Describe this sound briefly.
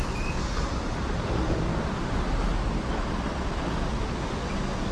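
City street traffic: a steady rumble of buses, trucks and cars passing, with a few brief sharp ticks.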